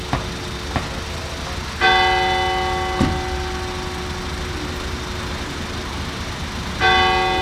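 A church bell of the Basilica of Our Lady of Bon-Secours tolling slowly after a funeral, two strikes about five seconds apart, each ringing on with several steady tones. There is a short knock just after the first strike and a steady low rumble of wind underneath.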